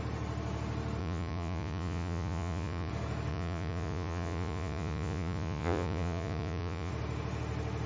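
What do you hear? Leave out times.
Hydraulic machinery of a car shell baler and its grapple loader running with a steady hum.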